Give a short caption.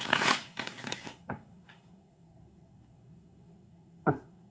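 Two riffle shuffles of a tarot deck on a tabletop.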